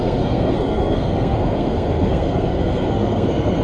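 Ocean swell washing over the shore rocks, a steady rushing noise with wind rumbling on the microphone.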